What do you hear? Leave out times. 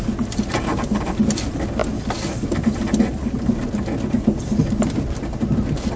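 Inside a Ford pickup cab on rough ground: a steady low engine and tyre rumble at walking pace.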